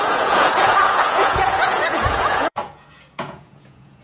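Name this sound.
voice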